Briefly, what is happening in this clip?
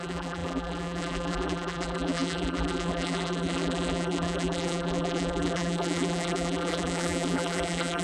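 Kawasaki R160B subway train running into an elevated station.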